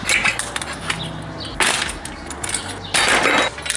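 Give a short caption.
Metal bike parts clanking and clinking as a BMX bike is taken apart.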